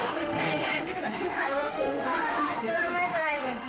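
Several women talking over one another in lively overlapping chatter.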